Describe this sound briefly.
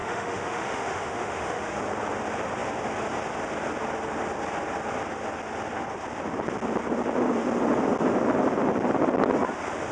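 Wind buffeting the microphone over the rush and splash of a boat's wake.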